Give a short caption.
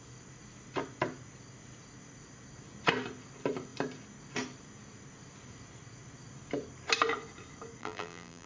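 Irregular sharp knocks and clinks of hand tools against the metal of a motorcycle engine's clutch cover as it is worked loose, about a dozen strikes.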